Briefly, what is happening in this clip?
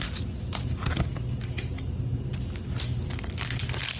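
A foil trading-card pack being torn open by hand.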